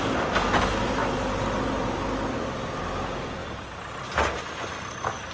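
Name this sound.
backhoe loader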